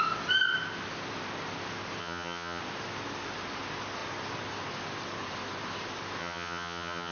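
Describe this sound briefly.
Steady hiss of aquarium water flow and aeration.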